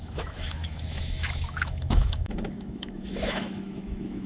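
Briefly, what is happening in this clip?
A boat motor hums steadily under scattered clicks and knocks of fishing tackle being handled.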